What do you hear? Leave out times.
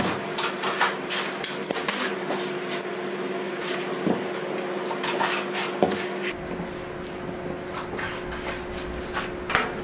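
Hand work on hard candy at a steel work table: scattered clicks, taps and clatters of tools and candy against the table, coming in clusters, over a steady hum.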